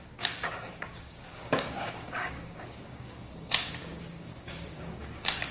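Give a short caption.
Sheets of paper being handled by hand.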